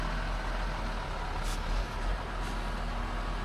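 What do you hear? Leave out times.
A heavy vehicle's engine running steadily, with a few faint clicks.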